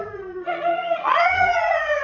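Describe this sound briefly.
A man howling like a dog.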